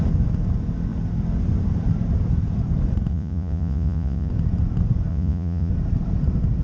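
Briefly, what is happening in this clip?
ATV engine running steadily while riding, a low drone that shifts a little in pitch.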